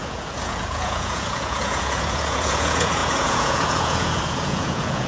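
Toyota Land Cruiser's V8 petrol engine running as the SUV creeps out of a shipping container; the engine and rolling noise swell over the first few seconds and ease slightly, with a couple of short knocks near the end.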